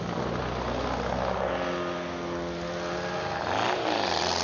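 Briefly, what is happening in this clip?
Cars revving and accelerating away one after another, their engine notes climbing and falling in pitch, with crowd voices behind.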